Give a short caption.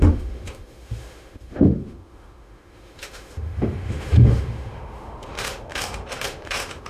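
A brass-framed lever-action rifle being handled.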